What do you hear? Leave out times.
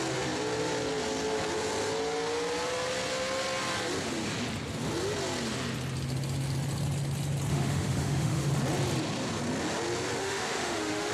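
Nostalgia Pro Stock drag cars' big V8 engines revving hard, their pitch climbing and dropping with each blip of the throttle.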